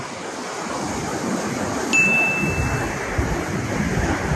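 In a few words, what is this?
surf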